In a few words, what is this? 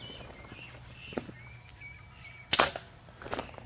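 air rifle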